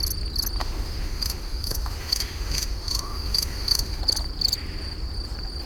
path of seasons, june meadow, piramida - evening walk
with book in my hand, birds and crickets allover, distant owl, meadow turning its color into dry straw
Maribor, Slovenia, June 2014